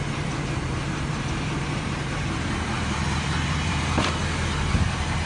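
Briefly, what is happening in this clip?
A 2017 Ford F-250 pickup's engine idling steadily, with a low, even hum. A few short sharp knocks cut in.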